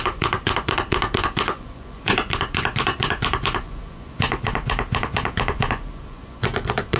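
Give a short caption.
Akko tactile mechanical keyboard switches (V3 Cream Blue, CS Wine White, CS Lavender Purple, CS Jelly Purple) pressed under keycaps in a keyboard, typed in runs of quick keystrokes with short pauses between.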